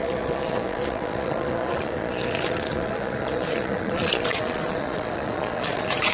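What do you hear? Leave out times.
Handling noise in a small boat: the camera rubbing against clothing and gear rustling, with scattered sharp clicks and scrapes over a faint steady hum.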